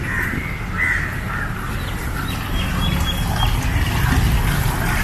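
Crows cawing several times over a steady low rumble of outdoor ambience.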